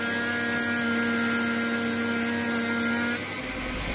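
Handheld rotary tool with a small sanding drum running at a steady hum while sanding grooves into wood; the hum drops a little quieter shortly before the end.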